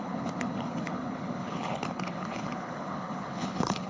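Low steady background noise, broken near the end by a single sharp knock.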